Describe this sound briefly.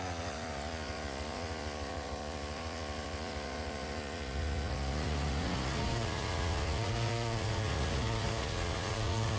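Chainsaw-powered capstan winch, its two-stroke chainsaw engine running.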